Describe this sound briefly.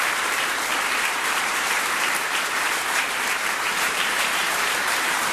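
Audience applauding steadily.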